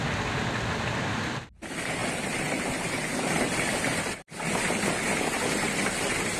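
Heavy rain falling in a steady rush, cutting out briefly twice: about one and a half seconds in and again near the middle.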